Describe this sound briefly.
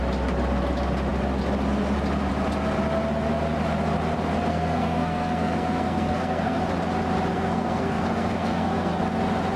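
Jeep's four-cylinder engine and drivetrain running on the move, with a thin whine that climbs slowly as the Jeep gathers speed.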